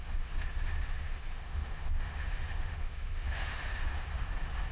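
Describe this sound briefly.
Wind buffeting the microphone of a camera on a mountain bike riding a dirt trail, with the hiss of tyres on dirt and a few light clicks and rattles from the bike.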